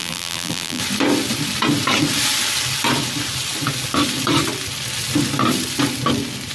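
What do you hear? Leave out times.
Chicken pieces sizzling in a large black pan on a wood stove, a steady frying hiss. Through it, a utensil scrapes and knocks against the pan about a dozen times as the pieces are stirred and turned.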